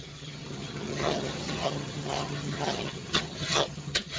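Sliced onions sizzling in a large kadai, stirred and scraped with a spatula from about a second in, roughly two strokes a second, with a few sharp clinks of the spatula against the pan near the end.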